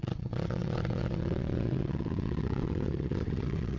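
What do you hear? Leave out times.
Dirt bike engine ticking over.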